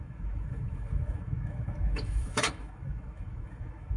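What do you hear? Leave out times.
Steady low road and engine rumble of a car, heard from inside the cabin while driving. A few short sharp knocks break through.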